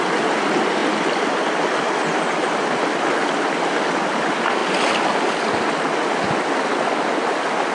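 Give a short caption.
River water rushing steadily over shallow riffles.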